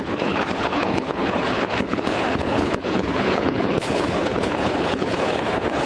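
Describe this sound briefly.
Many fireworks and firecrackers going off at once across a neighbourhood: a dense, unbroken crackle of bangs and pops.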